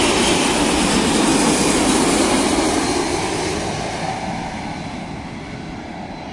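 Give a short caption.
Boeing 747-400 freighter on final approach flying low overhead.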